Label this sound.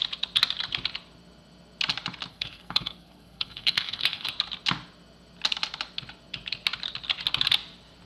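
computer keyboard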